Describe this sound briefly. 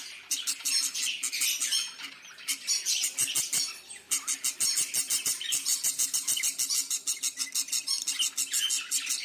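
Budgerigars in a nest box with newly hatched chicks, chirping and squawking in a rapid, unbroken chatter. A steady low hum runs underneath.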